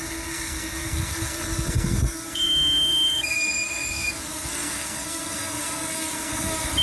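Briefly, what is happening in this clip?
DJI Mini 2 controller's low-battery warning.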